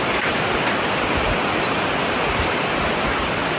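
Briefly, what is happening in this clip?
Steady rushing rainforest ambience.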